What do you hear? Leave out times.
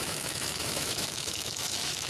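Breaded chicken pieces sizzling steadily as they shallow-fry in coconut oil in a nonstick frying pan, with scattered crackles.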